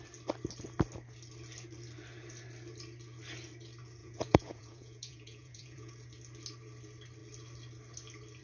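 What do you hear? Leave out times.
Bathroom sink faucet running a thin trickle into the basin, over a steady low hum. A few sharp clicks break through.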